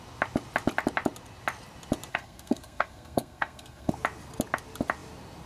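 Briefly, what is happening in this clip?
Pump oil can clicking with each stroke of its pump, in quick runs of several clicks with short pauses, as oil is squirted onto an engine crankshaft.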